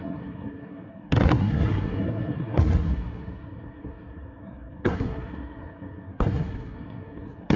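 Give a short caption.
Aerial firework shells bursting in a steady sequence.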